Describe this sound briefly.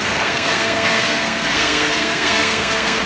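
Fully automatic horizontal hydraulic baling press running: a steady mechanical drone from its hydraulic power unit and drive motor, with several held hums.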